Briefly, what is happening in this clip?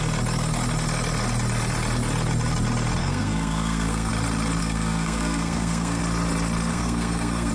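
1949 Johnson QD-10 outboard, a two-stroke twin, running steadily while pushing the boat along.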